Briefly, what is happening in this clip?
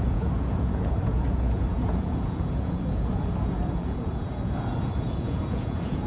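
Steady low rumble of an inclined moving walkway (travelator) running, with a faint high steady whine above it.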